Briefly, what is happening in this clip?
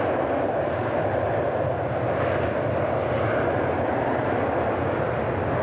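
Twin-engine jet airliner running its engines at high power on its take-off roll: steady jet engine noise as it runs past and away down the runway.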